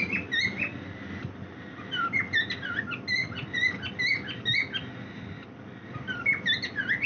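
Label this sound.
cockatiel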